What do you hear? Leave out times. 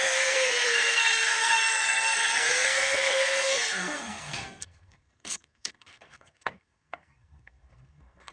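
A handheld trim router runs at high speed, cutting a groove into the particleboard sled base. Its whine dips in pitch and recovers as the bit is loaded.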